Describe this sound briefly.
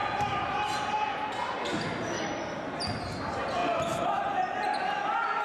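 Basketball dribbling on a hardwood court in an echoing gym, under the chatter and calls of spectators and players.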